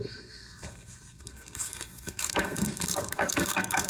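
Foil wrapper of a trading-card pack crinkling loudly as it is handled and opened, beginning about two and a half seconds in after a quiet stretch.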